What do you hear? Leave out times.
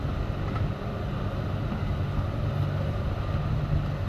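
Heavy diesel engine of an excavator running steadily, a deep even drone.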